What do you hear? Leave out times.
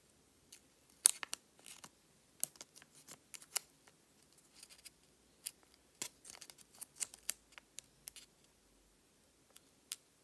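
Origami paper being folded and creased by hand: scattered crisp paper rustles and sharp little clicks as the folds are pressed.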